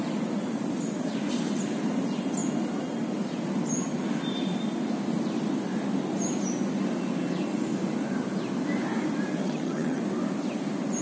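Outdoor ambience: a steady low background rumble with a faint steady high whine, and a few short, high bird chirps scattered through.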